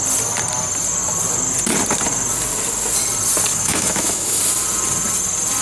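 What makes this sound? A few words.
chopping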